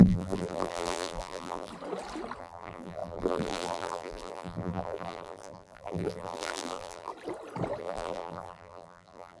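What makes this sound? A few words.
kayak paddle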